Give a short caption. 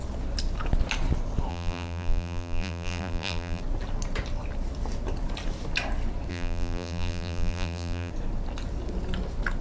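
A person chewing and biting into egg-coated paratha flatbread, with many small irregular clicks from the mouth and food throughout.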